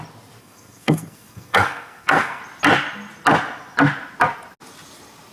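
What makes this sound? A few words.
wood chopping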